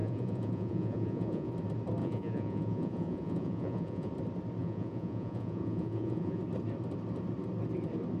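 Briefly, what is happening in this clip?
Kintetsu 1249 series electric train with Hitachi GTO-VVVF inverter control running steadily along the line: an even, loud rumble of wheels and motors with a faint steady high tone.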